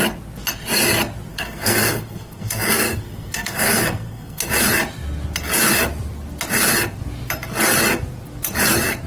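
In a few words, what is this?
file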